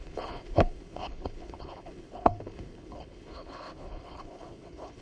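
Rain falling, with raindrops tapping irregularly on a surface close to the microphone over a faint steady hiss; the two loudest taps come about a half and two seconds in.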